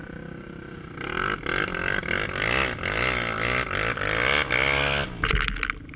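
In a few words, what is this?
ATV engine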